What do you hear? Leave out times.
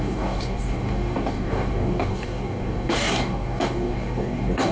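Fingers mixing and pressing wet rice and kadhi on a plastic tray.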